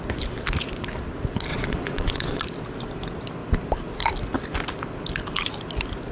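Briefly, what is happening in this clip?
Close-miked mouth sounds of chewing sticky, chewy Malang Cow marshmallow candy: irregular wet smacks and clicks.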